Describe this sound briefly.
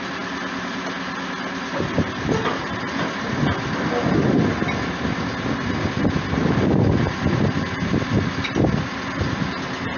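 A boatyard travel lift's engine running steadily to power its hydraulics.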